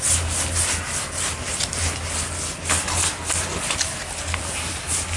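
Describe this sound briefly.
Whiteboard eraser wiping across the board in a series of short, dry rubbing strokes, coming in irregular clusters, over a steady low electrical hum.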